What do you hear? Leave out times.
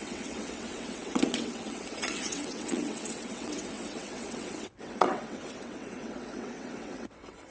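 Lentil fritters sizzling steadily in hot oil, with sharp clinks of a steel spatula against the frying pan and a steel plate as they are turned and lifted out.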